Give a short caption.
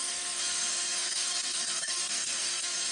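Electric drill with a 5 mm wood bit running at a steady high speed, boring a hole through a lacquered kitchen drawer front. It is a hard bore.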